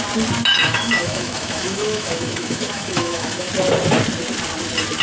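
Rice vermicelli sizzling as it fries in an aluminium wok, with a sharp clank of the spatula against the wok a little under half a second in and a smaller one about three and a half seconds in.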